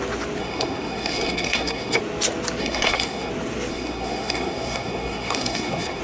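Paper pages and a folded card in a handmade journal being handled: light paper rustling with a few short, sharp clicks. The loudest click comes a little under one and a half seconds in.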